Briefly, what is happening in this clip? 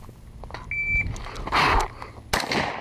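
Rifle shots fired on the move, sharp and irregular, mixed with the clatter of running.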